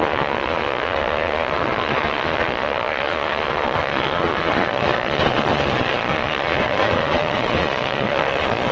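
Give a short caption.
Boeing 737-800's CFM56-7B turbofan engines running at taxi power as the airliner taxis past: a steady jet whine and rush that slowly fades as it moves away.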